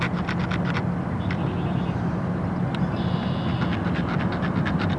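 Metal tool scraping in quick short strokes over an aluminium model-engine header pipe, roughening its surface so it will grip. A steady low hum runs underneath, with two brief high whines in the middle.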